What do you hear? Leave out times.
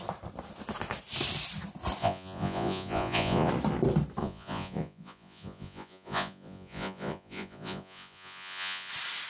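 A cardboard shipping box being opened by hand: packing tape torn off the box.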